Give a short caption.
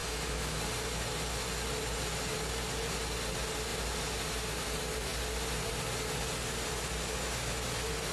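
Steady hiss and rush of a glassblower's bench torch burning, over the even hum of shop ventilation.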